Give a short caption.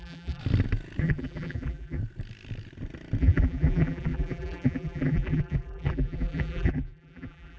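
Dirt bike engine revving up and down as it is ridden over a rough dirt trail, heard from a helmet-mounted camera, with frequent knocks and rattles from the bumps.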